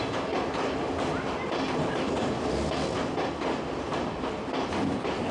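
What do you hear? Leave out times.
Diesel passenger train pulling into a station and slowing to a stop.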